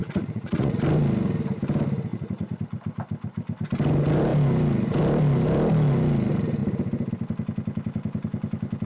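1982 Honda XL100S air-cooled single-cylinder four-stroke engine, just started and revved up and down in two loud stretches with a dip between. Near the end it settles to a steadier, pulsing lower idle.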